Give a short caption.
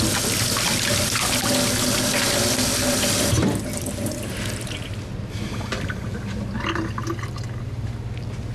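Water running and trickling from a tap into a sink.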